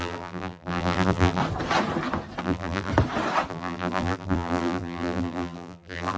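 A dog panting hard in irregular breathy surges while it spins about.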